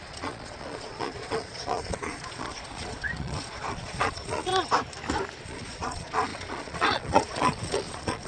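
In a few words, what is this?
dog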